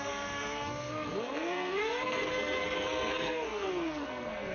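Sport motorcycle engine running, then revved hard about a second in, held at high revs for over a second, and let fall back.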